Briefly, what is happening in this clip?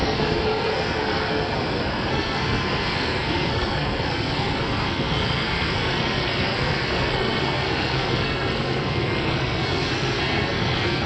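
A KC-135 Stratotanker's four turbofan engines running at taxi power as it rolls past: a steady jet rumble with a high whine that slowly falls in pitch.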